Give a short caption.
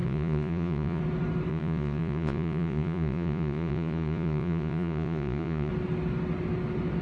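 Airbus A318's CFM56 turbofan engines running at low power while the aircraft taxis, heard inside the cabin beside the engine: a steady hum with two held tones over an even rush of air.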